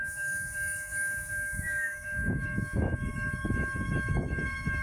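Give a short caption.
Adelaide Metro 4000 class electric train pulling away, its wheels rumbling on the rails under a steady high tone.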